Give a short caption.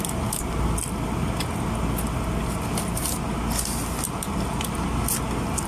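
Irregular sharp crinkles and clicks of a thin plastic carrier bag and aluminium foil takeaway tray being handled while eating by hand, over a steady low hum.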